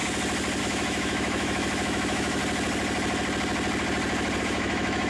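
Belt-driven band sawmill running, its drive engine going with a fast, even beat that stays steady throughout.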